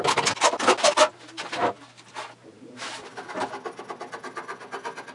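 Rapid clicking and clacking of parallel bar clamps being slid along their bars and set on a glued-up panel, loud for about a second and a half, followed by a few softer knocks and then only faint sound.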